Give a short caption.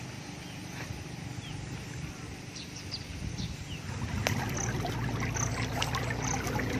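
Outdoor field ambience with a few faint short chirps.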